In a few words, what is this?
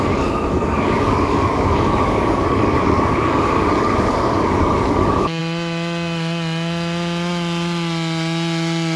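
chainsaw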